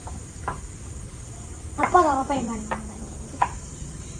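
Crickets chirping steadily in a high, even chorus. A brief voice sounds about two seconds in, and there are a few light clicks.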